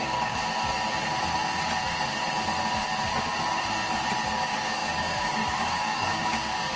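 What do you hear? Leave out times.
Motor-driven dough roller (dough sheeter) running steadily with a constant hum as bread dough is fed through its rollers.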